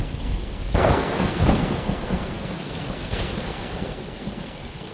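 Thunderclap about a second in that rumbles on over a steady rain hiss, with a second sharper crack a couple of seconds later, the whole slowly fading.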